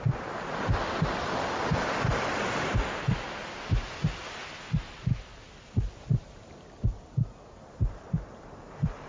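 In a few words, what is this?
heartbeat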